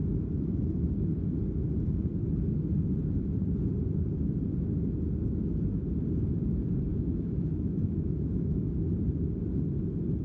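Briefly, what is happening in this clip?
Boeing 737-700 cabin noise from a seat over the wing while the airliner taxis.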